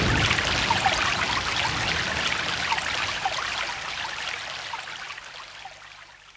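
The closing fade-out of a 1980s Argentine rock album track: a hissing wash of sound with faint, scattered short notes, dying away steadily until it cuts to silence near the end.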